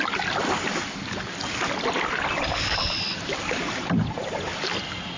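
Canoe paddle strokes: water splashing and dripping off the paddle blade beside the hull. About four seconds in there is a single sharp knock, the loudest sound.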